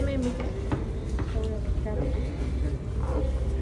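A mug pressing and mashing grilled tomatoes in a bowl, with a few light knocks against the bowl. Voices talk in the background over a steady low rumble.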